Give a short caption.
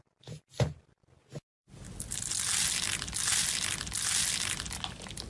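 Hands squeezing, pressing and stretching slime, making many small irregular crackles, pops and tearing sounds.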